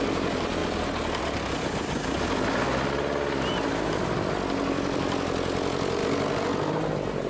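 GAZ-66 truck's engine running under load as it pushes through deep snow, its pitch rising and falling a few times.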